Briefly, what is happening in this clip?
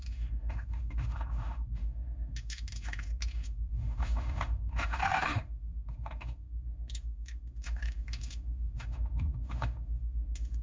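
Brass .22 Magnum rimfire cartridges clicking and clinking one after another as they are picked from a box and pushed into a pistol magazine through a plastic speed loader.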